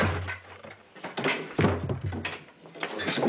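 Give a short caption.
A dense, continuous clatter of knocks and crashes.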